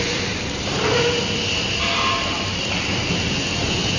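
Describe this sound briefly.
Steel fabrication shop noise: a steady machine drone under a hiss that starts and stops several times.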